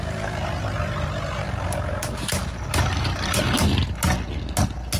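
Two Beyblade Burst spinning tops, King Helios Zone 1B and its opponent, whirring steadily on the plastic stadium floor; from about two seconds in, a string of sharp irregular clacks as the tops strike each other.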